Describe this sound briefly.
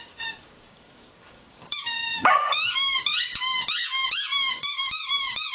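A plush dog toy's squeaker squeaked over and over as a Samoyed chews it: rapid runs of high, wavering squeaks, broken by a few short pauses.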